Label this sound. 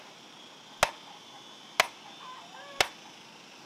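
hammer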